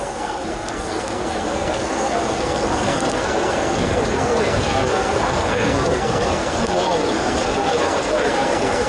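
Indistinct background chatter of spectators at the trackside, with no clear words, slowly growing a little louder.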